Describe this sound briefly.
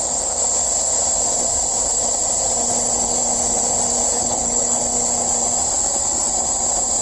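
Radio cassette recorder's speaker giving out a loud, steady hiss with a low hum, without a break. With the open headphone jack bypassed, sound is reaching the speaker again.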